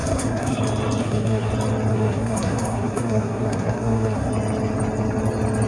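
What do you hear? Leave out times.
Steady sizzle of poha-besan patties shallow-frying in oil in a kadhai on low heat, under a steady hum with two held tones.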